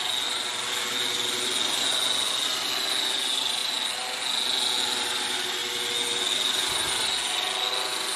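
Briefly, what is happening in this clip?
Handheld round-pad wall sander with built-in dust extraction running steadily, its spinning pad abrading dried wallpaper glue off a concrete wall. It makes a steady high whine over a rough sanding hiss.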